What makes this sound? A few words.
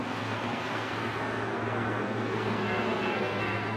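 crossing bell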